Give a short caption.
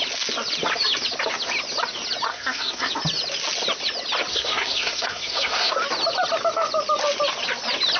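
Chickens clucking.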